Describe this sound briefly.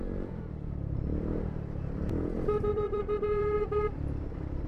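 TVS Ntorq scooter running under way with steady engine and road noise.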